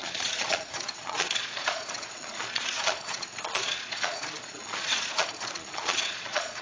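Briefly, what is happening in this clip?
Wooden handloom in steady use.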